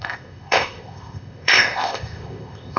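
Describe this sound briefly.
Kitchenware clinking and knocking, as bowls, plates or utensils are handled and set down: about half a dozen sharp strikes.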